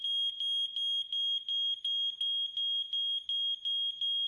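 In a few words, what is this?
smoke alarm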